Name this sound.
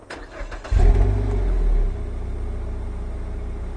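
car exhaust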